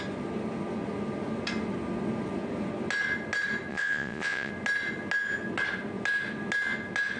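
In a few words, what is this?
hammer and anvil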